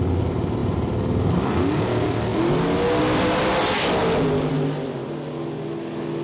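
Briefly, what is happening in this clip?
Two big-tire drag race cars idling at the starting line, with a few sharp throttle blips.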